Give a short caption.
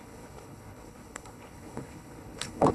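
Side cutters and needle-nose pliers nibbling at a gas sensor's clipped-on plastic filter cap: a few small scattered clicks and snips of plastic.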